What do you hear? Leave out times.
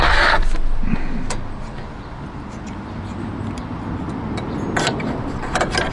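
Metal solar-panel mounting bracket and its hardware clicking and scraping against the panel's aluminium frame as the bracket is fitted by hand.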